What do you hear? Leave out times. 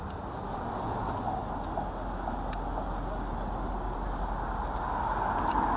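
Road traffic on a city street: cars passing steadily.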